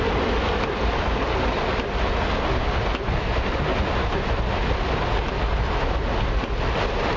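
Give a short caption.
Heavy tropical rain pelting a car's roof and windshield, heard from inside the moving car, over a steady low rumble of engine and road.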